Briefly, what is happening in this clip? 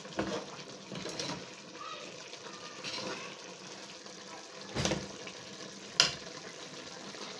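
Metal spoon scraping and knocking against a wooden mortar and an aluminium cooking pot as seasoning is scooped out and the soup is stirred, with a few sharp clanks.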